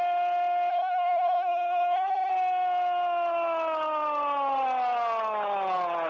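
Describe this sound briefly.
A football radio commentator's long drawn-out "¡Gol!" cry.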